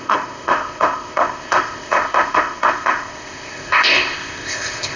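About ten light hammer taps on a wooden workpiece, coming faster toward the end, knocking it down half a millimetre to set its height against a metal fence. A single louder knock follows about four seconds in.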